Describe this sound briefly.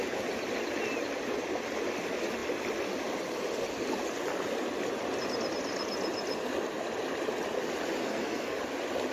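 Steady rush of flowing river water churning into the creek, with a few sharp clicks now and then.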